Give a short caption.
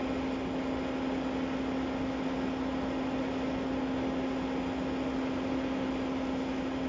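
Steady mechanical hum at a constant pitch over a broad hiss, unchanging throughout, like a machine running at a fixed speed.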